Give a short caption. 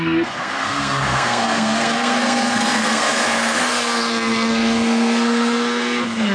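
Citroën Saxo VTS rally car's four-cylinder engine racing hard.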